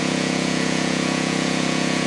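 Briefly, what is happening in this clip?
A small engine running at a steady speed, with an even drone that does not change.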